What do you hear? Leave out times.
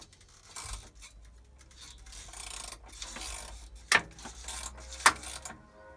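Hand work on a metal part.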